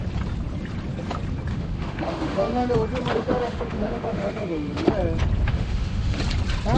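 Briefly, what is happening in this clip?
Wind buffeting the microphone over water slapping and splashing around a fishing boat as a wet net is hauled in by hand, with many short knocks and splashes.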